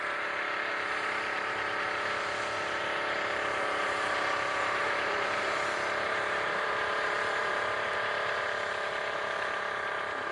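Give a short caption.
Wright Earthquake four-wheel-drive tractor's Detroit Diesel engine pulling a 20-bottom plow.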